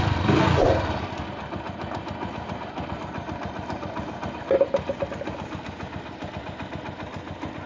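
Hero HF Deluxe motorcycle's single-cylinder four-stroke engine, freshly fitted with a new timing-chain tensioner pipe, is revved briefly with the throttle and then settles to a steady idle. There is a sharp click about half a second in.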